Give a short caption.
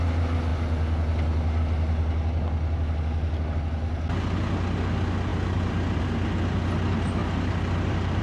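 Diesel engines of heavy fire engines driving on a dirt road, a steady low engine drone with tyre and road noise.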